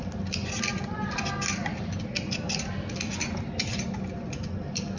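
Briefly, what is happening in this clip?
Swivel vegetable peeler scraping the skin off a raw potato in quick repeated strokes.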